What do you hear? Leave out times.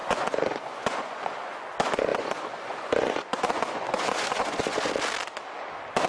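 Multi-shot consumer firework cake firing: a rapid string of launches and crackling bursts in several loud runs.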